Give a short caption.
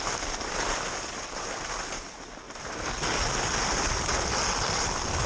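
Skis scraping over chopped, packed snow through a run of turns, the sound swelling and fading with each turn, with wind buffeting the microphone.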